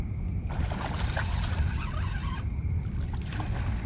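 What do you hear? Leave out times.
A fishing reel is cranked in stretches with short pauses, bringing in line against a hooked catfish on a heavily bent rod. A steady low rumble runs underneath.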